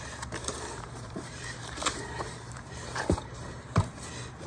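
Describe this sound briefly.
Rolled canvas fire hoses being handled and pressed tight on asphalt by gloved hands: scattered soft knocks, taps and scrapes.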